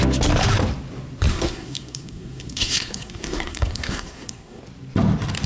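Tape-wrapped plastic parcels crinkling as they are handled and stood on a wooden floor, with scattered light knocks and one sharp thump about five seconds in.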